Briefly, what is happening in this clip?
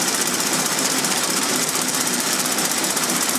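Warner & Swasey servo pindrafter running at a steady working speed as it drafts wool sliver: a fast, even mechanical clatter from the pin head's bars, with no change in pace.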